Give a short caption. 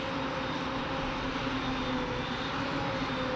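Self-propelled forage harvester working in grass: heavy engine noise with a steady high whine from the chopper and blower, pitch wavering slightly under load.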